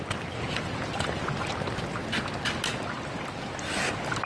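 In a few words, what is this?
bamboo scraping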